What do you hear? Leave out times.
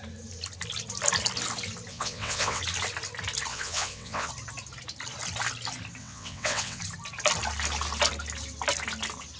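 Water splashing and dripping into a large metal basin as a newborn monkey is bathed by hand, with water poured over it from a plastic dipper.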